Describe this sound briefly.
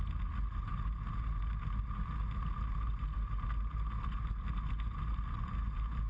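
Series 5 Kitfox light aircraft's engine and propeller running steadily, heard from inside the open-framed cockpit as a loud, even drone with a steady high hum above it.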